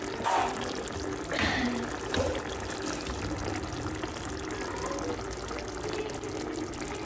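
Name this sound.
simmering pot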